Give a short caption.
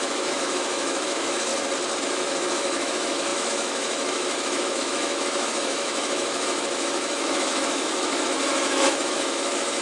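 Small belt-driven bench lathe running steadily while turning metal stock for steering rods: an even motor and cutting noise with a steady hum, and a single sharp click late on.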